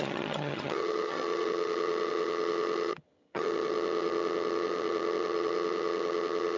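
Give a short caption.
Hiss of an open telephone line on air.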